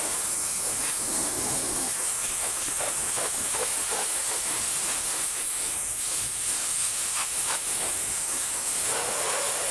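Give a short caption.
High-pressure washer jet hissing steadily as it blasts foam and grime off a truck's wheels and tyres, the splatter on the rims and wet ground rising and falling as the lance moves.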